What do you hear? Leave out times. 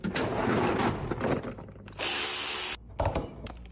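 Metal tools clattering in a tool-chest drawer.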